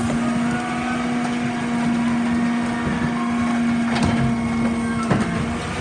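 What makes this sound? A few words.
garbage truck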